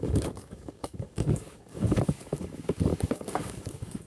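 Irregular knocks, taps and rustles of a cardboard toy box being handled.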